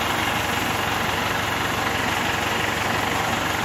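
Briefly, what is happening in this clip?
Crane's engine running steadily in a constant mechanical drone.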